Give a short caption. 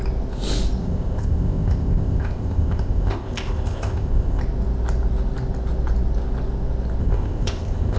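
A person chewing close to the microphone, with crisp crunches at irregular intervals from biting tortilla chips, over a steady low hum.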